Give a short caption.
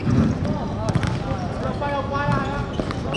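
Footballers shouting and calling to each other across the pitch, with occasional thuds of the ball being kicked.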